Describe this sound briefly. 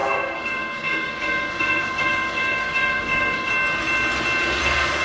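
Level crossing bells ringing in a steady repeating pattern.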